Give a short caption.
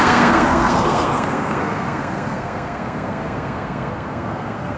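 A road vehicle passing by.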